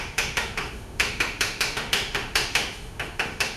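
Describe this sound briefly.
Chalk writing on a chalkboard.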